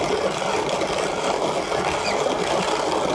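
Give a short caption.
Leinbrock's Ideal 1700/1 manual conical burr coffee grinder being hand-cranked, its burrs crushing coffee beans on the finest setting with a steady grinding crackle.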